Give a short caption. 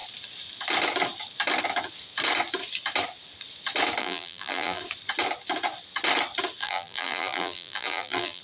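A spatula scraping and tapping a pan while ginger is sautéed with mustard and cumin seeds, giving a fast, irregular run of small clicks and scrapes.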